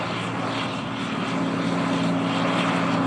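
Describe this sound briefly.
A steady engine drone holding a few low pitches.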